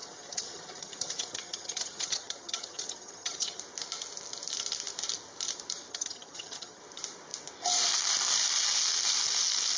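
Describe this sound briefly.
Cumin seeds crackling in hot oil, a quick run of small pops.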